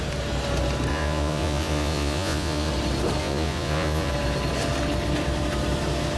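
Heavy diesel engine of construction-site machinery running steadily, a low drone with a faint steady tone above it and a few light knocks.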